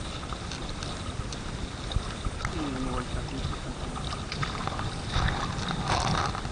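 Shallow river water flowing and lapping close by, a steady wash, with a few brief clicks and a louder splashy burst about six seconds in.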